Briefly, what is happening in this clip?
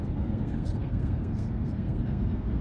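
Steady road and engine noise heard inside a car cabin at motorway speed, an even low rumble of tyres and engine.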